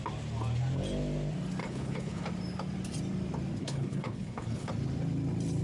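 A cleaver chopping on a thick wooden chopping block, sharp knocks about two or three times a second. Under them runs the steady hum of a vehicle engine running, rising briefly in pitch about half a second in.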